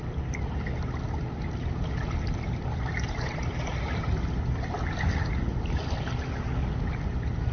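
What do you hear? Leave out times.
Wind buffeting the microphone in a steady low rumble, over river water lapping and trickling at the shore, with scattered small clicks.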